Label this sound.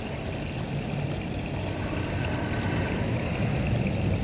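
wind noise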